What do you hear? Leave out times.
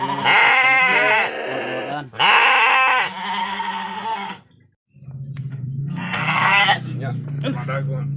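Sheep bleating loudly.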